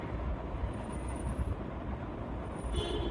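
Steady low background rumble, with faint high squeaks about a second in and again near the three-second mark.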